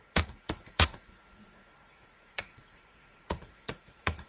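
Computer keyboard keystrokes: about nine separate taps at uneven spacing, some in quick pairs, as short commands are typed in.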